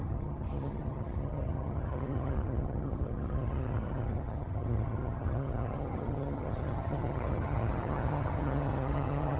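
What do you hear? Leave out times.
City street traffic: vehicle engines and tyre noise.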